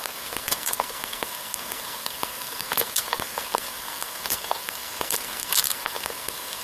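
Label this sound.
plastic parts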